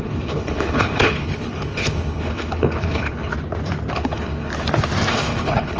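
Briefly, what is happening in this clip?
Hands unpacking a toy kit: packaging rustling and tearing, with scattered clicks and taps.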